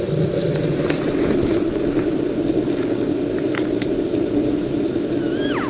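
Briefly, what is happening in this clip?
Steady low outdoor rumble.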